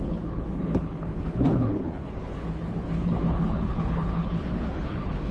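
Personal watercraft engine running steadily at low speed with an even hum. There are two brief knocks about one and two seconds in.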